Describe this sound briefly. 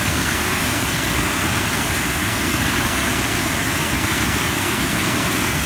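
Large waterfall, white water plunging down a steep rock face: a loud, steady rush of falling water that never changes.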